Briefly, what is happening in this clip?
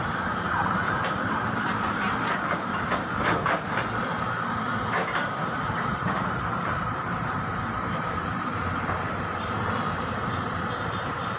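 Excavators working a sand pile: diesel engines running steadily under a constant high hydraulic whine.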